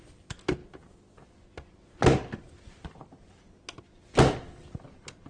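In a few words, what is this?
food chopper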